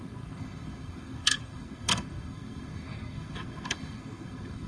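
A few light clicks and taps from a plastic stick Wi-Fi antenna being handled and twisted onto the threaded antenna connector at the back of a mini PC: two sharper clicks about one and a half seconds in, half a second apart, then two fainter ones later.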